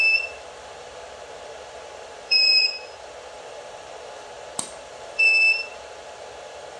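Elinchrom D-Lite 4 studio strobes giving short high-pitched ready beeps, three in all a few seconds apart, each about half a second long, signalling that a flash has recharged. A single sharp click comes just before the third beep.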